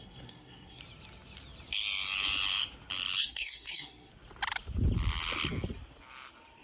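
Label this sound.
parakeet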